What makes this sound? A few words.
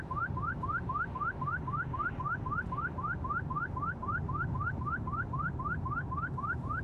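radar detector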